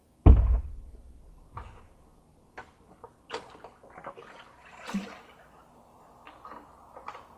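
A hollow plastic thump about half a second in as the washer's lid is handled, followed by a string of lighter knocks, clicks and clatters of plastic being moved about.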